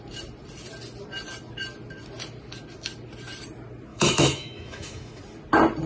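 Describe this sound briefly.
Tongs scraping and clicking against a nonstick skillet as sautéed peppers and onions are worked out of it, with a faint ringing from the metal.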